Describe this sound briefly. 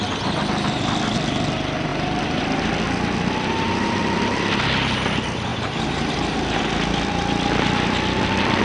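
Go-kart motor heard onboard.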